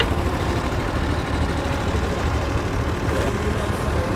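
A steady, unchanging low rumble, engine-like, with a faint single tick just after the start.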